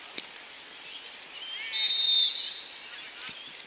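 An umpire's whistle is blown once about two seconds in, a steady high tone lasting about half a second, with a short sharp click a moment before it.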